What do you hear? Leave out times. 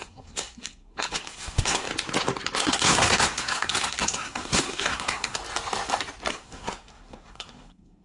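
Crinkling plastic packaging: a thin plastic carrier bag and a packaged bun's plastic wrapper being handled and pulled open.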